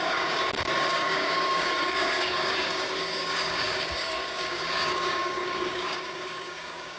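Chairlift terminal machinery running with a steady, multi-tone hum, with a thump about half a second in as the chair is boarded. The hum fades near the end as the chair moves away from the terminal.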